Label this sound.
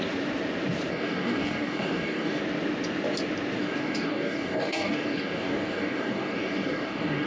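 machine drone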